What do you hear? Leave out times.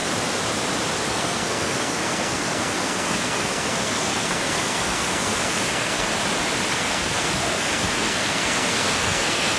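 Stewart Falls pouring down a rock cliff close by: a steady, unbroken rush of falling water.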